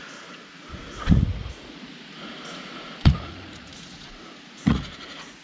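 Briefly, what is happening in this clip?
Wind buffeting the microphone in low gusts.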